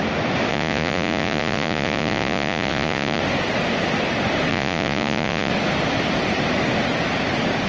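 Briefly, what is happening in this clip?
Floodwater of a creek in spate rushing steadily past a bridge, a continuous even noise with no break or change.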